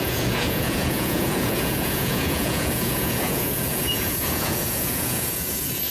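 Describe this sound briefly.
Freight train of oil tank cars rolling past close by: a steady rumble of steel wheels on rail with a rhythmic clickety-clack over the rail joints, and a thin wheel squeal now and then.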